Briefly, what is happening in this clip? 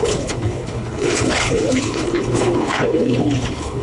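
Several Imam Deen pigeons cooing together in overlapping, wavering calls, with occasional sharp clicks and taps in between.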